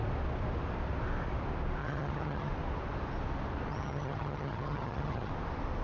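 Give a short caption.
Outdoor town ambience.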